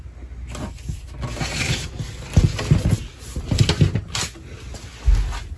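Handling noise from a plastic box fan housing being moved and set down on a table: rustling and scraping with several dull knocks, the heaviest thud about five seconds in.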